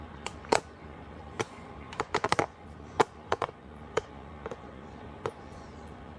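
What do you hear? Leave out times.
Scattered light clicks and knocks from a phone camera being handled and repositioned.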